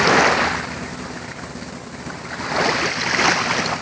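Small waves lapping at the water's edge of a calm bay shore, two soft swishes a few seconds apart.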